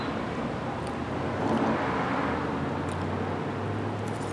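Road traffic noise, with a motor vehicle's engine hum swelling about two seconds in as it passes.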